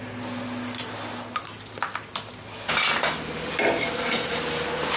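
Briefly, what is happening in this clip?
Light clicks and clinks of a steel tape measure, a forged flat iron bar and a bolt being handled and measured on a workbench, over a low steady hum.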